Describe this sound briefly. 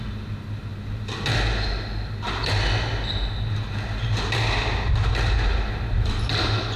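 Squash rally: the ball is struck by rackets and cracks off the court walls.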